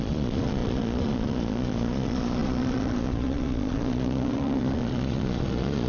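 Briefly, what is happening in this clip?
Motorcycle engine pulling away from a stop and accelerating.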